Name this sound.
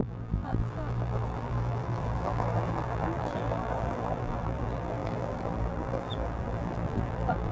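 ambient noise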